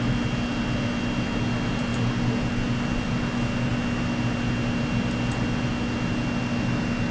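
Steady background hiss with a constant low hum and a thin high whine: room and electrical noise. A few faint clicks come about two seconds in and again about five seconds in.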